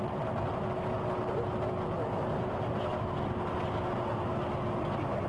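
Volvo Olympian double-decker bus under way, heard from inside: its diesel engine runs steadily under a loud mix of road and wind noise. A steady whine stops about five seconds in.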